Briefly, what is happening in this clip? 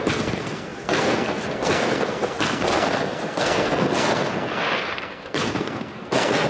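Aerial fireworks from firework batteries firing shot after shot.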